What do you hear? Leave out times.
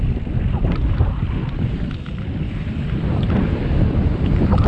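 Wind buffeting the microphone over the rumble of mountain-bike tyres rolling down a dirt trail.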